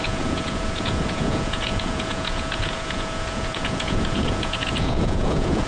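Typing on a computer keyboard: irregular keystroke clicks, some in quick runs, as an email address and then a password are entered. The typing stops about four and a half seconds in, and a soft low thump follows. A faint steady hum runs underneath.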